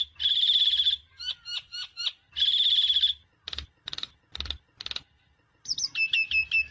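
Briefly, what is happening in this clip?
Black myna (sáo đen) calling: quick runs of short chirps and clicks repeated in bursts.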